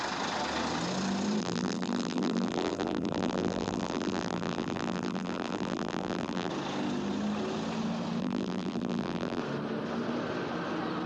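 Truck engines running, one revving up and pulling away with its pitch rising in steps as it goes up through the gears, over steady traffic noise.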